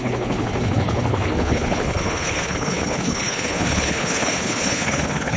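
Helicopter running with its main rotor turning, a steady rhythmic rotor beat over turbine noise.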